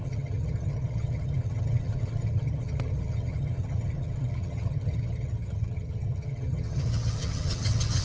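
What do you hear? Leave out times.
A steady, loud, low engine-like rumble.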